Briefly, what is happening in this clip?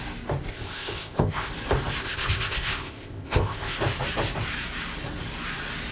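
A damp cloth rubbing back and forth across a washable sign board's smooth surface, wiping off dried chalk paste, with a few light knocks.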